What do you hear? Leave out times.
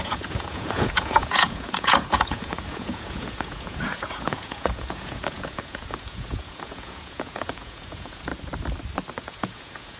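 Rain pattering, with scattered drop ticks.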